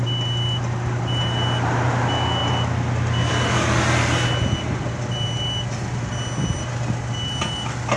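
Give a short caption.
Electric sliding gate in motion.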